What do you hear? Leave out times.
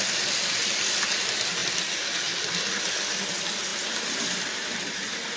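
Model train running along the layout's track: a steady whirring rattle of the small motor and the wheels on the rails.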